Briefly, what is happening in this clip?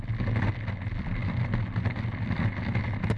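A high-wing light aircraft's piston engine and propeller running steadily as the plane taxis: an even, low drone that holds its pitch throughout.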